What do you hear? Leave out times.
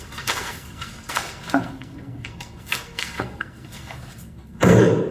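Hammer driving nails into a door: separate knocks at an uneven pace.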